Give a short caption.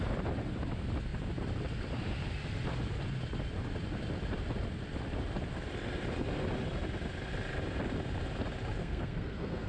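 Onboard sound of a Yamaha 125Z running a two-stroke Kawasaki Ninja R engine, ridden at speed, with steady engine noise and wind rushing over the microphone.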